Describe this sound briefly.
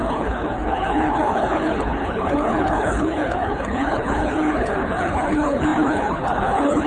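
A large crowd of many voices talking and calling out at once, a dense, steady babble with no single speaker standing out.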